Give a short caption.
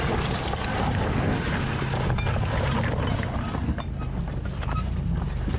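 Citroën 2CV driving over rough ground: the engine runs steadily under a continuous noise of tyres and wind, with many small rattles and knocks from the bodywork.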